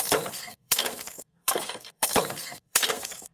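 A person chewing a mouthful of noodles close to the microphone: loud crunching in short regular bursts, about one every three quarters of a second, with silence between them.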